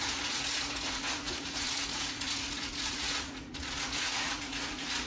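A wooden rolling pin pushed back and forth over parchment paper pressed onto a sheet of ground beef, making repeated rustling, crinkling strokes of the paper. A steady faint hum runs underneath.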